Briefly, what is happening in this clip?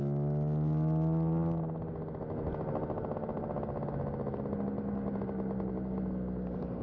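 Lambretta scooter's two-stroke single-cylinder engine pulling along with its pitch rising.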